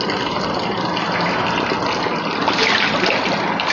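Steady splashing trickle of water sprayed from a clip-on aerator pump into a plastic barrel of water, with a few small splashes from a dip net moving through the water about three seconds in.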